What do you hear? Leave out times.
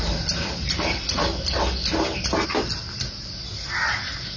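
Wooden spatula stirring grated coconut into a thick milk-and-sugar mixture in a nonstick pan, with soft scraping and a string of sharp, irregular taps and clicks of the spatula against the pan.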